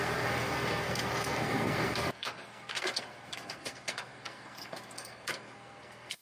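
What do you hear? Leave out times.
Forklift engine running steadily under load.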